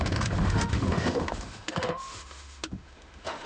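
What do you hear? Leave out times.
Gloved hands rummaging through rubbish in a wheelie bin: plastic packaging and bags rustling and crinkling, with clicks, knocks and heavy bumps of containers and the bin being handled.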